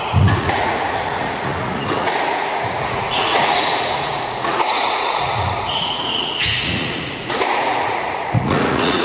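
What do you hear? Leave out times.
Squash rally.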